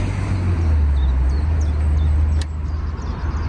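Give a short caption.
Small birds chirping in many short, quick calls over a steady low rumble.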